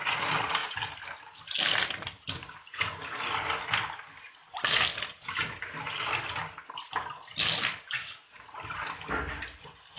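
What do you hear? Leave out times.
Snails being washed in water.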